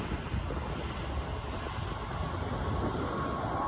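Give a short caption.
Twin-engine wide-body jet airliner at takeoff thrust as it lifts off, its engines giving a loud, steady rumble.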